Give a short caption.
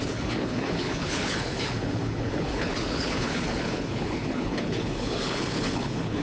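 Double-stack container freight train of well cars rolling past close by at speed: a steady roar of steel wheels on the rails, with clicks over the rail joints and a faint high wheel squeal at times.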